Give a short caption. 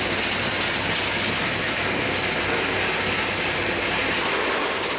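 ZSF30 concrete reclaimer running and washing leftover concrete: a steady rush of water and machine noise, with a low hum underneath.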